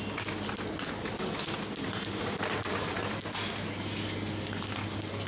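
Footsteps and scattered light clicks and taps in a quiet shop, over a steady low hum.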